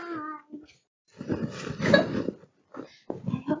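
A woman laughing: a short falling vocal 'oh', then breathy laughter and a few short chuckles, with brief pauses between.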